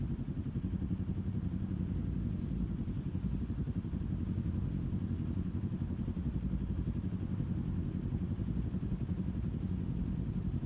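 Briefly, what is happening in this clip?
Kawasaki Ninja 400's parallel-twin engine running steadily with little change in pitch, heard from a camera mounted on the bike.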